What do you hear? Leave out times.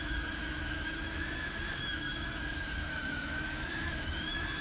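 FPV quadcopter's brushless motors spinning small 3-inch five-bladed propellers, a steady high-pitched whine that wavers slightly as the drone holds a hover.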